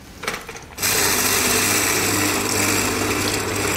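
Electric motor of a Sage citrus press humming steadily as its lever arm presses an orange half onto the spinning reamer cone. It starts about a second in, after a couple of light clicks.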